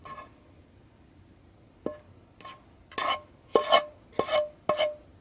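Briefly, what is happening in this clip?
Fried rice sizzling in a non-stick frying pan while a plastic slotted spatula stirs and scrapes it in quick strokes.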